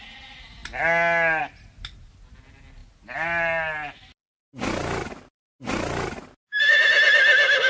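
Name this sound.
sheep, horse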